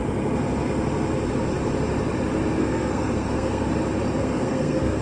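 Steady engine drone: a continuous low hum over an even background noise, with no change in level.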